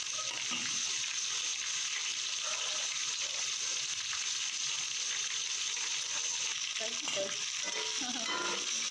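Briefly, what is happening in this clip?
A steady, even hiss throughout.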